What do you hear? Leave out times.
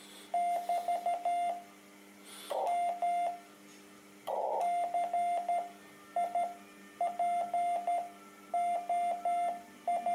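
Morse code (CW) from an amateur radio transceiver on the 30 m band: a single mid-pitched tone keyed on and off in dots and dashes, over faint receiver hiss.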